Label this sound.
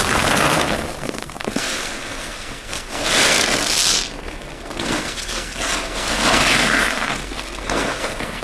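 sponge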